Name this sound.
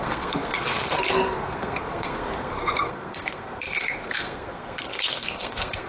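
kitchen water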